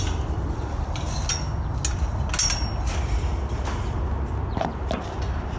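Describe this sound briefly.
Handling noise: a few sharp clicks and knocks.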